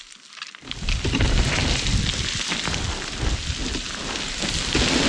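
Boots crunching and sliding on loose rock scree while climbing down a steep slope, starting about a second in, over a low rumble of wind on the microphone.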